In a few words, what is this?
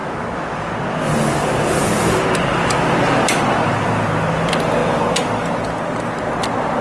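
vehicle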